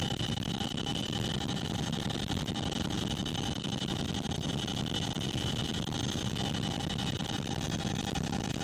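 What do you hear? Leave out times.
Boeing CH-47 Chinook in flight, heard from inside the cabin: a loud, steady drone from its twin turboshaft engines, tandem rotors and transmission, with a steady high whine over a deep rumble.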